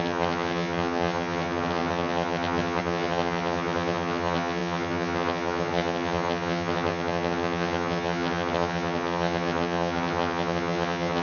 玉門關, 種瓜坑溪, 埔里鎮成功里 - Stream
Stream
Zoom H2n MS+XY
Puli Township, Nantou County, Taiwan